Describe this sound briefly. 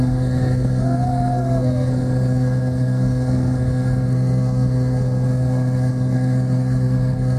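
McDonnell Douglas MD-83's rear-mounted Pratt & Whitney JT8D turbofans at takeoff power as the airliner lifts off and climbs, heard inside the cabin. It is a loud, steady drone with several steady tones.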